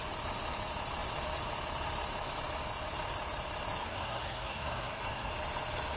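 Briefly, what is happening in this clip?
School bus diesel engine running steadily as the bus pulls up and stops, with a steady high insect chorus throughout.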